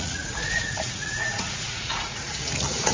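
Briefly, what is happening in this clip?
Water from a sink spray head running over a whole king crab as hands rinse and scrub its shell, with a few knocks as the crab is handled and lifted on the cutting board.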